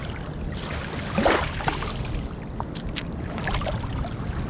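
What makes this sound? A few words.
waves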